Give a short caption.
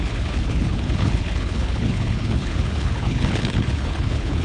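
Heavy rain pelting a moving car's roof and windshield, heard from inside the cabin, over a steady low rumble of tyres on the wet road.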